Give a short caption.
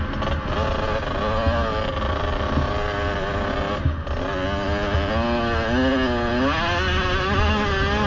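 Kawasaki KX65's two-stroke single-cylinder engine revving under way on a dirt bike.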